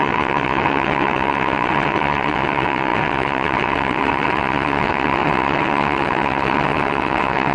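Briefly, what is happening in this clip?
Mercedes-Benz coach's diesel engine idling steadily, heard close at the rear.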